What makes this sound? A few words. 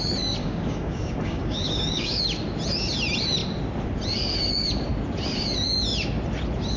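chirps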